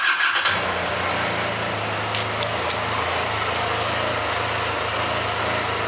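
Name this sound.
motorcycle engine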